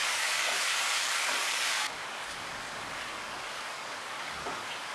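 Spiced potato and tomato masala sizzling in hot mustard oil in a kadai while it is stirred with a wooden spatula, being fried down until the oil separates. The sizzle drops abruptly to a quieter hiss about two seconds in.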